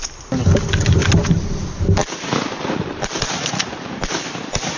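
Rustling of reeds and camouflage clothing as hunters rise in the blind, then a quick string of about five shotgun shots at flying ducks, the first about two seconds in and the loudest. The volley downs two ducks, a double.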